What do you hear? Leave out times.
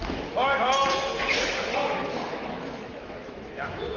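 Footfalls and knocks on a sports-hall floor over steady background chatter in a large, echoing hall.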